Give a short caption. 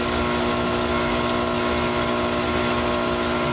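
Electric stand mixer running steadily, its motor humming as the beater mixes cake batter in a steel bowl.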